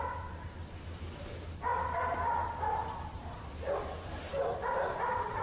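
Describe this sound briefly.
A dog yipping in runs of short, quick, high barks, with brief pauses between the runs.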